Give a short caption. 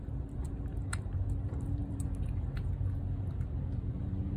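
A cat eating wet cat food off a plate: many small, soft, wet chewing and smacking clicks.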